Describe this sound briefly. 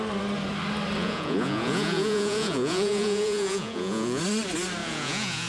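Several small two-stroke youth motocross bikes racing, their engines rising and falling in pitch over and over as the riders open and close the throttle through the track.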